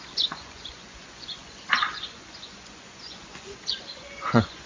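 Near-quiet outdoor air with faint, scattered short bird chirps, and two brief louder sounds: one about two seconds in and a stronger one near the end.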